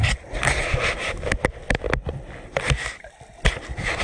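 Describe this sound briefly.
Muffled rumble and sloshing of water around a GoPro Hero 7 Black recording underwater.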